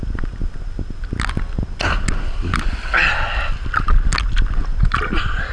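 Water sloshing and splashing against a waterproof action camera riding at the water's surface, with irregular sharp splashes over a steady low rumble.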